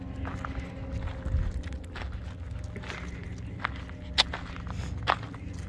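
Footsteps on a dirt desert trail, with an uneven low rumble and a few sharp clicks, the clearest two about four and a half and five and a half seconds in.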